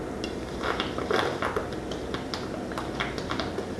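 Soda being chugged straight from a 2-liter plastic bottle: quiet gulps and irregular clicks and crackles of the thin plastic bottle as it dents in under the suction.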